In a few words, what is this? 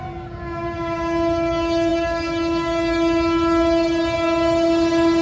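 train horn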